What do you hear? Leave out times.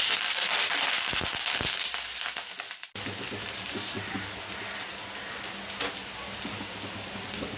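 Lentils, garlic, curry leaves and dried red chillies frying in a little oil in a kadai, sizzling and crackling, with a wooden spatula scraping and stirring against the pan.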